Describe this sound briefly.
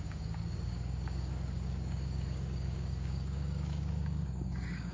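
Truck driving slowly.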